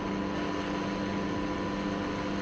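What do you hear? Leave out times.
Tandem paramotor trike's engine and propeller running steadily in flight.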